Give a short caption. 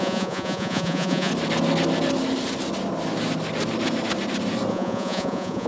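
A cloth rubbing over a screwdriver's plastic handle and steel shaft, wiping on cleaner wax.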